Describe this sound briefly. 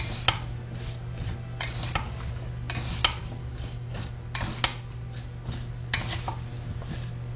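Wooden turner stirring and tossing oil-coated butternut squash cubes in a stainless steel mixing bowl.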